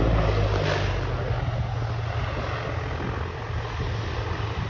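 C-123K Provider's twin radial piston engines and propellers running at high power as the aircraft is low over the runway. It is a loud, steady drone with a low pulsing beat, loudest at the start and easing off near the end.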